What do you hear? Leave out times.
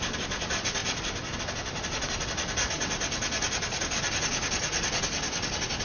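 Graphite pencil held on its side, rubbing across drawing paper in continuous shading strokes.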